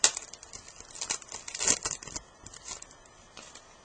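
Foil wrapper of a baseball card pack crinkling and tearing open, with the cards being handled. It makes a series of sharp crackles and rustles: one near the start, the loudest clusters about one and two seconds in, and lighter ones after.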